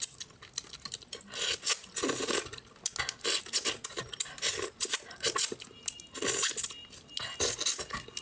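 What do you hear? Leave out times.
Close-miked eating of braised bream.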